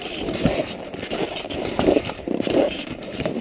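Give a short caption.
Cross-country skis sliding and scraping along a packed, tracked snow trail, heard through a camera worn by the skier, with rough wind noise on the microphone.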